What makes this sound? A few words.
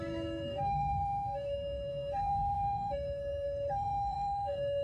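crossing alarm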